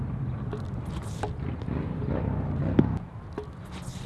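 A shot putter's standing throw from a concrete ring: a single sharp thump about three seconds in, the loudest moment, as he drives through the throw and lets the shot go. A low rumble sits under it and eases just after.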